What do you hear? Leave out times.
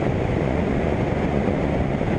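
Steady wind rush over the microphone of a motorcycle under way, with the BMW F800GS's parallel-twin engine running underneath, unbroken throughout.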